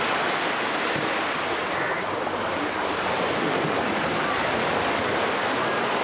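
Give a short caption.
Small waves washing onto a sandy beach, a steady shore wash of surf with no single breaker standing out.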